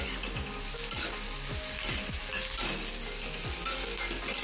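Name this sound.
frying pan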